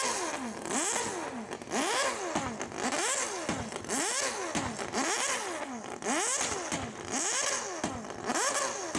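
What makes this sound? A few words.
race car engine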